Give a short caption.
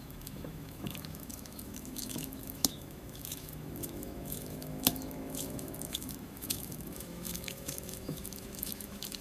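Wooden fork mashing soft tofu in a ceramic bowl: faint squishing and crumbling with many quick light clicks and taps of the fork against the bowl.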